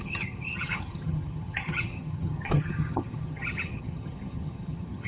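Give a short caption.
Birds chirping in short scattered calls.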